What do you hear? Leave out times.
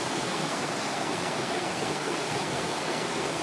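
Steady, even rushing noise with nothing standing out from it.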